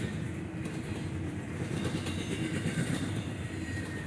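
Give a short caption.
Long double-stack intermodal freight train passing at speed: a steady rumble of steel wheels over the rails with clickety-clack from the rail joints, and brief faint wheel squeals now and then.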